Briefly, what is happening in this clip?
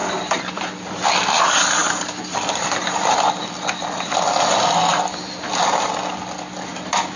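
Plastic toy dump truck being handled: scattered clicks, rattles and scrapes of its plastic body, wheels and tipping bed on a hard floor.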